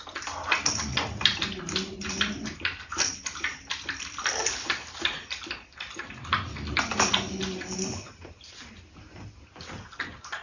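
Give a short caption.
Puppies playing with and chewing a rattling toy: irregular rustling, clicking and rattling, with a few short low puppy whines.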